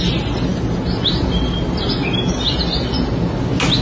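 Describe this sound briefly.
Small birds chirping repeatedly over a steady background hiss.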